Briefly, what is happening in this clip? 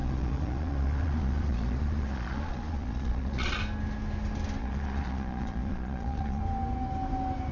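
Alexander Dennis Enviro400 diesel double-decker bus on the move, heard from inside the passenger saloon.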